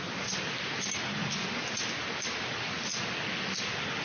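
Small cutters snipping at the end of an electrical wire, trimming and scoring its insulation: short, sharp, high clicks about twice a second.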